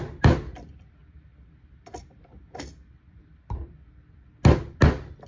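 A hammer lightly tapping a 3D-printed plastic pulley onto the shaft of an N20 gear motor, struck through a small piece of metal laid over the end: two sharp taps, several fainter ones, then two more sharp taps near the end.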